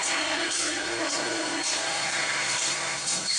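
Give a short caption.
Machinery in a uPVC window-frame workshop around a seamless welding machine.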